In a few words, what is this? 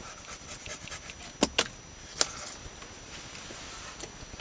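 wooden contraption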